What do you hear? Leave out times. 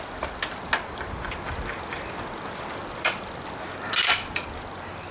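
Break-barrel air rifle being handled and cocked: a few sharp mechanical clicks.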